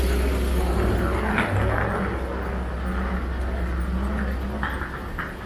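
A motor vehicle's engine running close by, a steady low rumble that eases off somewhat in the second half. A couple of light clicks come near the end.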